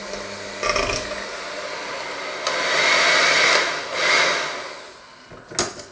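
Electric hand mixer running, its beaters churning a thick mixture in a stainless steel bowl. It grows louder about three seconds in, then dies away near the end, followed by a couple of sharp clicks.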